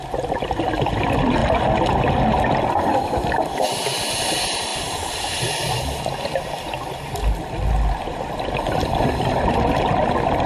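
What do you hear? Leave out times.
Scuba regulator breathing heard underwater.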